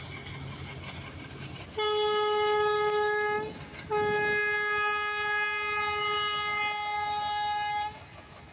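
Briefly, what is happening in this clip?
A diesel-hauled freight train rumbling past.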